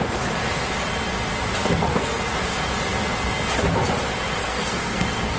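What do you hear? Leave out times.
Steady heavy press-shop machine noise from a 315-ton mechanical press.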